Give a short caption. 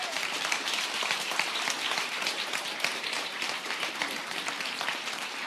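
Audience applauding.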